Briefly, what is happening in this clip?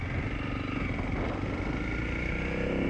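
Honda CRF 300L single-cylinder four-stroke engine running while riding, mixed with wind buffeting on the microphone.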